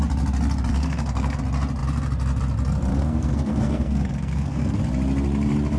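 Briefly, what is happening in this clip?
Classic car engines running at low speed: a steady low rumble.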